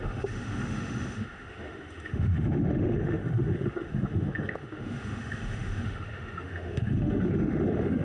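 A diver breathing through a scuba regulator underwater: twice, a short hiss on the inhale is followed by a louder gurgling rush of exhaled bubbles.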